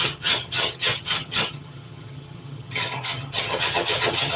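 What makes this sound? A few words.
kitchen scraping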